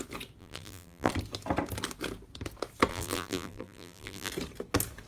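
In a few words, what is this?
slime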